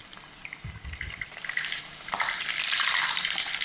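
Prawn fritters deep-frying in a pot of hot oil, bubbling and crackling. After a sharp click a little over two seconds in, the crackling grows louder.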